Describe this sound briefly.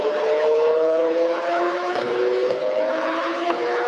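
Open-wheel single-seater race car accelerating hard out of a hairpin.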